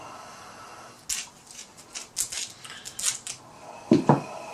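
Kitchen shears snipping and cracking through Atlantic red crab leg shells: a run of sharp clicks and crunches, with two louder, deeper cracks near the end.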